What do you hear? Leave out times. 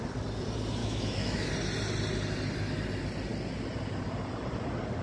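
Steady low engine rumble in the distance.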